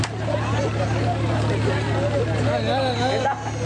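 Actors' voices amplified through a stage PA, some of it drawn out with a wavering pitch, over a steady low hum. There is one sharp click just after the start.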